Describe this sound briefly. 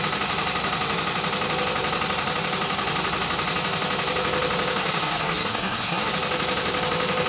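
50-year-old Champion belt-driven air compressor running: an electric motor drives the reciprocating pump in a fast, steady clatter.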